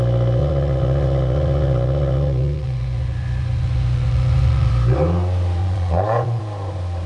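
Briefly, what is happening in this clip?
2016 Subaru WRX turbocharged flat-four started through a FactionFab axle-back exhaust.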